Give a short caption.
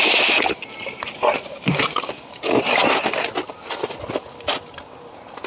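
Packed snow crunching.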